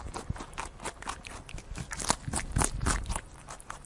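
Eurasian red squirrel biting and chewing seeds taken from a hand: a rapid run of small crisp crunches and clicks, with a few sharper cracks in the middle.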